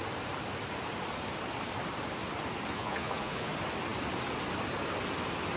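Steady rush of fast-flowing water, an even hiss at a constant level.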